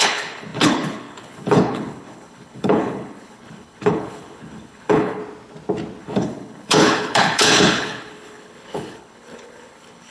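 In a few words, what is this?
winch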